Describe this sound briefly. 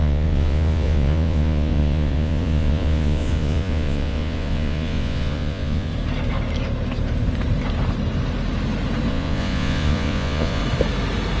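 Truck engine running steadily at low speed, heavily loaded with acacia logs, as it creeps down a steep dirt track: a continuous low rumble with a few faint knocks.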